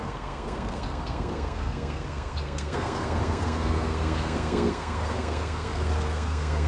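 Water running steadily down a small spillway, with a deep steady rumble underneath that grows louder about halfway through.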